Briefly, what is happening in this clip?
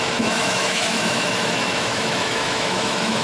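Shop vacuum running with a steady whine and hiss as its ribbed hose sucks leaf litter and debris out of a car's cowl plenum chamber.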